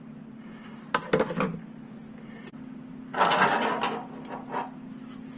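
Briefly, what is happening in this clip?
Small hard plastic parts clicking, tapping and rattling as a 3D-printed body is handled and fitted onto an Axial SCX24 crawler chassis.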